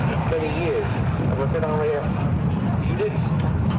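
A man's voice over a public-address loudspeaker, giving airshow commentary, over a steady low rumble.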